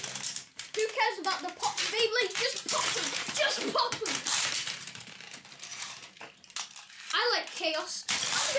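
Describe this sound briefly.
Metal Beyblade spinning tops clattering in a plastic tray: rapid sharp clicks and knocks as the spinning tops hit each other and the tray walls, with a steadier whir between collisions.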